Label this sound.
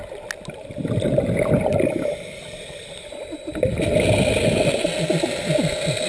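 water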